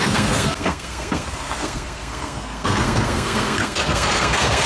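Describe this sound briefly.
Vehicles driving through deep floodwater: a steady rush of splashing water thrown up by the wheels, dotted with sharp splashes, with the vehicles' running noise underneath.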